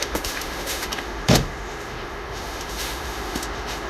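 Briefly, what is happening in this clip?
Greenworks 82CS34 82-volt battery chainsaw cutting through red oak in several bursts, its motor whine dipping and recovering under load with short pauses between.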